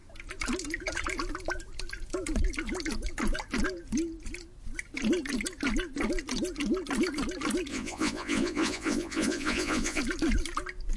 Sound effects > Objects / House appliances
Shaking a Mason Jar with Water and Lid
Shaking a mason jar with a lid filled halfway with water. Makes a sort of sloshy pinging sound. Recorded using a Zoom H1essential recorder
jar, kitchen, lid, shaking, water